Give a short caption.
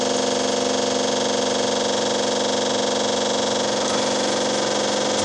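Electric fuel pump running with a steady hum while priming the Chevy 6.2 diesel's fuel system, pushing fuel up to pressure after a leaking fuel hose was replaced.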